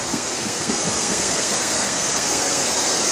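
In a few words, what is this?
wind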